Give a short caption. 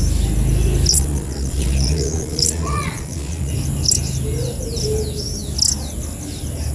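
Outdoor insect and bird chorus.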